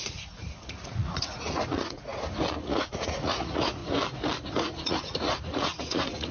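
Crunchy eating of raw sesame seeds and grains: sharp, crackly crunches in a steady rhythm of about two a second, starting about a second in, mixed with a metal spoon scraping through the dry seeds in a glass bowl.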